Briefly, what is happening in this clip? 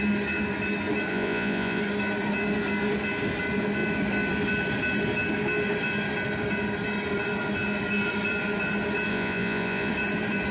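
Freight train of tank cars rolling past at speed, a steady rumble and rattle of wheels on rails, with a steady droning tone under it.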